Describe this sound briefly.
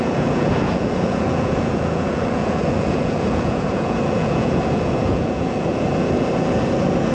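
Honda Africa Twin CRF1000's parallel-twin engine running steadily at road speed, with wind rush over the microphone.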